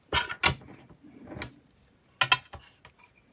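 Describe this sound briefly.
Craft tools and supplies being handled on a desk.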